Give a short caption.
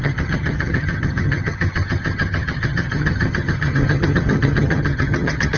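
Boat engine idling steadily with an even, rapid beat.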